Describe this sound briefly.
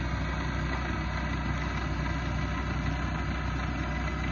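A small petrol engine running steadily at a constant speed.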